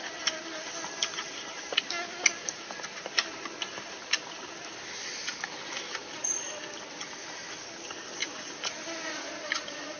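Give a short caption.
Eating sounds: crisp crunches and sharp irregular clicks of raw cucumber being chewed and fresh leaves being handled, over a faint wavering insect buzz.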